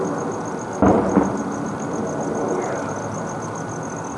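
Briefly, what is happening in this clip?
Crickets chirping steadily, a continuous high pulsing trill over a steady background noise.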